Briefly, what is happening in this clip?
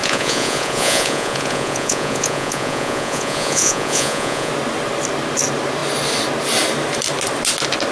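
Small metal clicks and light rattles of bolts and nuts being handled and tightened on a circuit-board-sized switch board with a hand tool. The clicks come irregularly.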